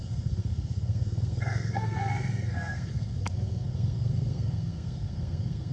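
A rooster crows once, about two seconds in, the call lasting over a second, over a steady low hum. A single sharp click follows about a second later.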